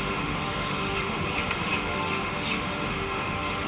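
A bird calling, a run of about five short notes that each fall quickly in pitch, starting about a second in, over a steady outdoor background hiss.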